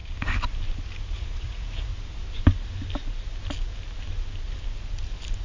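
Irregular light footsteps and scuffs on a paved path, over a steady low rumble of wind or handling on the microphone.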